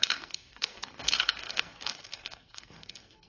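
Clear plastic packaging bags of hair ties crinkling as they are handled, a quick irregular crackle that thins out near the end.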